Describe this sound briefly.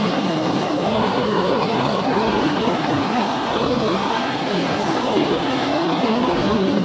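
RS-25 liquid-fuel rocket engine firing on a test stand: a steady, even rushing noise with no pitch.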